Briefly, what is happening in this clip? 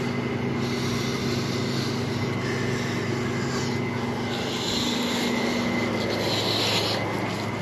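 A steady low mechanical hum with a faint steady high whine above it, and brief rustles as the phone is moved about.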